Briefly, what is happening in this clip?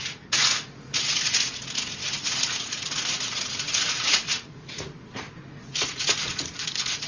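Aluminium foil crinkling and crumpling as it is folded and pressed by hand into a sealed parcel, in bursts with short pauses.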